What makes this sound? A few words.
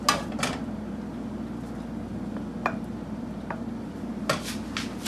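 spoon and pan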